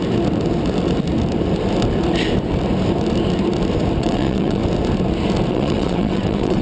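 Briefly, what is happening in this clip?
Steady rush of wind buffeting the microphone of a handlebar-mounted camera on a racing bicycle at speed.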